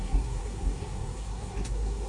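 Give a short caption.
Steady rumble of engine and road noise inside the cabin of a 2022 Chevrolet Captiva driving in city traffic.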